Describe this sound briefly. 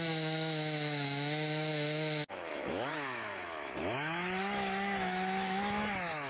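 Echo two-stroke chainsaw running at high revs while cutting down through a wood stump.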